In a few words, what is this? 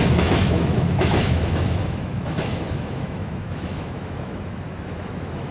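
subway train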